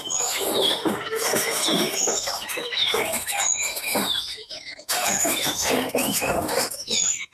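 Many caged small songbirds chirping at once: a dense, overlapping chorus of short, high, downward-slurred chirps, with a single sharp knock about four and a half seconds in.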